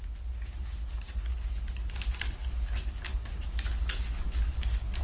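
Irregular light clicks and scrapes of a Tipton chamber cleaning rod being twisted and worked inside a rifle's action, its plastic tip packed with three wadded cleaning patches.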